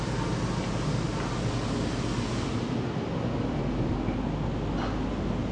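Wood-Mizer LT35 band sawmill running at full power, its Kohler gas engine droning steadily; a high hiss over the engine thins out about halfway through.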